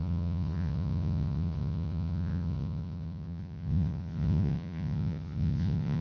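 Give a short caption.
Willys jeep engine on a muddy off-road climb.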